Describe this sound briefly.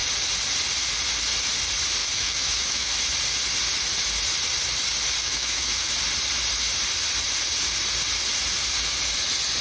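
Steady hiss of steam venting from a 1907 Baldwin steam locomotive standing still.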